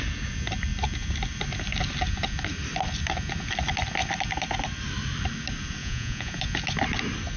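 Clear plastic stir stick clicking and scraping against the wall of a plastic cup while stirring pearl flake pigment into epoxy resin: a rapid run of small ticks, with one louder click about three seconds in and a short lull about five seconds in.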